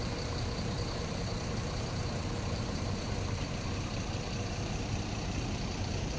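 Mercedes-Benz OH 1626 coach's rear-mounted six-cylinder diesel engine idling steadily, with a faint steady high whine over the low rumble.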